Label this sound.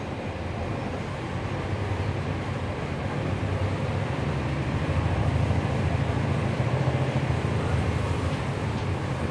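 bus engine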